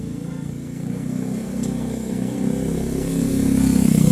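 A motor vehicle's engine running, growing steadily louder to a peak near the end, as a vehicle comes close.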